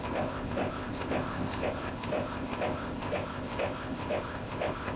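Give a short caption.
Epson EcoTank ET-2860 inkjet printer printing a page.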